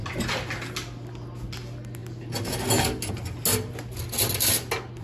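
Plastic piping bag crinkling and rustling in the hands as it is squeezed to pipe frosting, in several short bursts, over a steady low hum.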